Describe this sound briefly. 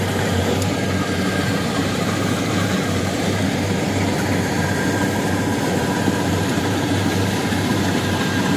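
Kubota DC-70 Plus combine harvesters running steadily at working speed while cutting rice in a flooded field, a continuous diesel engine hum.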